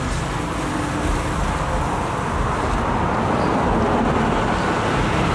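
Background road traffic noise, a steady rush with low rumble that swells slightly about four seconds in.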